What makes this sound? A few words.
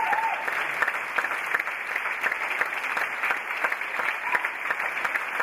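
applause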